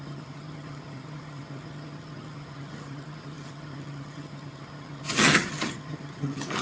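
A steady low hum, then a loud burst of knocking and rustling about five seconds in, followed by a scatter of smaller knocks for about a second.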